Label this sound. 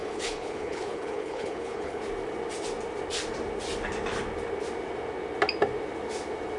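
3D printer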